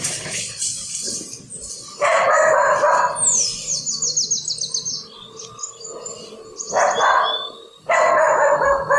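A dog barking in three bouts: about two seconds in, again around seven seconds, and once more just after eight seconds.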